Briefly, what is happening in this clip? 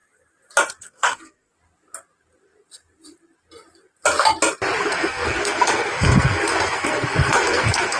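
Scattered light clicks and taps from steel plates and hands mixing food.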